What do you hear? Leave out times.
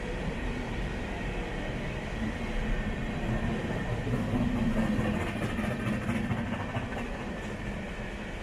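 Coal hopper cars of a long freight train rolling past close by.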